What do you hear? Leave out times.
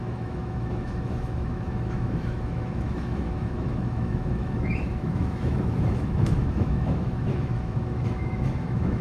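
Taiwan Railways local electric train running, heard from inside the carriage.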